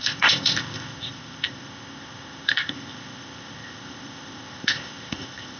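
A pen writing on paper as a signature is written: a handful of short, faint scratches and clicks, the loudest about half a second in, over near silence.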